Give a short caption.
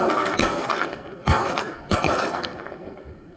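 A volley of shotgun fire at a passing flock of cranes.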